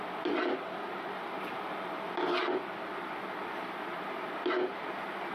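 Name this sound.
spatula on pot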